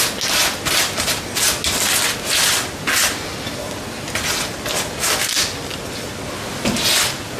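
Silicone pastry brush stroking melted butter over the crisp crust of a freshly baked apple strudel: a string of short, soft swishes at an uneven pace, with a few pauses between them.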